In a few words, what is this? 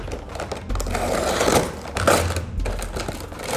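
paper packaging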